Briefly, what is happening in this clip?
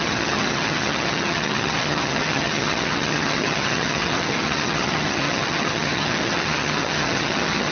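Steady, even rush of the Brooks River's flowing water, with no separate sounds standing out.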